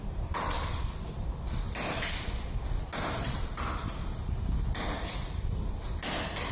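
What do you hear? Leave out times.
Hydraulic ram pump's waste valve clacking shut, each clack a small water-hammer knock.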